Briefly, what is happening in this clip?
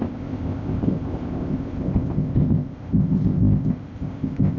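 Interior running noise of an N700-series Shinkansen train heard through the passenger-cabin window: a low, uneven rumble from the wheels and body, with a few sharp clacks from the track, as the train runs slowly into a station.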